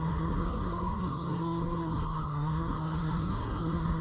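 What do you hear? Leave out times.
Two-stroke TaG racing kart engine running hard, heard onboard.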